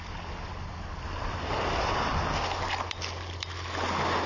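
Small waves washing up over a shingle beach, swelling twice as each one runs in over the pebbles, with two sharp clicks about three seconds in, half a second apart.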